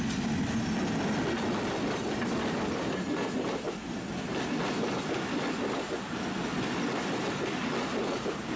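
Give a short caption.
A diesel-hauled passenger train passing close by.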